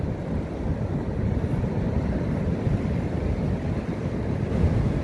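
Sea surf washing onto the shore in a steady rush, with some wind on the microphone. It grows a little louder near the end.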